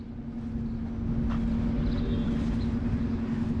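Steady low rumble of road traffic, with a constant low hum underneath.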